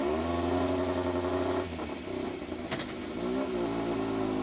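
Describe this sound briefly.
Alfa Romeo 2.0-litre D2 four-cylinder race engine with individual throttle bodies, in a Fiat 131 rally car, revving while standing still.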